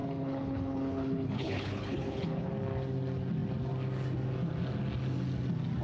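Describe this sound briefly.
Pitts S-2S aerobatic biplane's six-cylinder Lycoming engine and propeller running under power.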